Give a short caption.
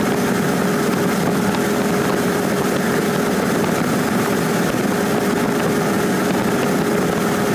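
Cessna 150's four-cylinder Continental O-200 engine and propeller running steadily at cruise, heard from inside the cabin as an even, unchanging noise with one steady hum.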